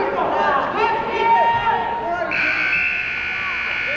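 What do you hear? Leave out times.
Spectators' voices shouting.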